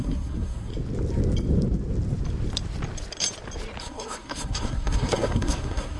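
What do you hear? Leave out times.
Fire engine's engine running its water pump.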